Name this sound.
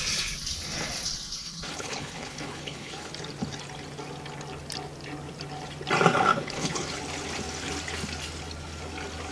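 pouring fuel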